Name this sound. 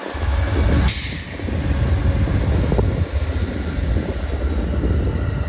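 passenger train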